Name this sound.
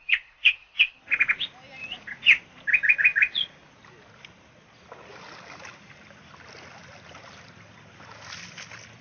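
bird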